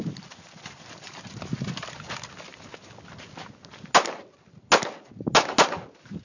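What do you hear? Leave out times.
A long series of rifle shots from an AR-style carbine, dozens in all, many fired in quick pairs with short pauses between strings.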